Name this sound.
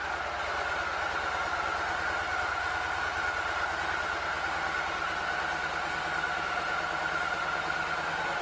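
motorcycle engine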